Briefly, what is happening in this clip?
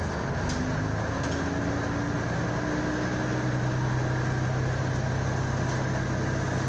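Joso Line diesel railcar pulling away, heard from inside the car.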